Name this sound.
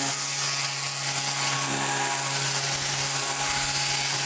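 orbital sander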